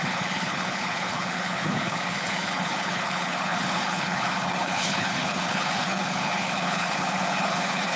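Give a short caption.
John Deere 7230R tractor pulling a John Deere 1433 large square baler at work.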